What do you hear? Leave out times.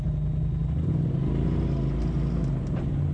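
Polaris RZR side-by-side's twin-cylinder engine running at trail speed, its pitch rising and falling again and again as the throttle is eased on and off, with a few light clicks.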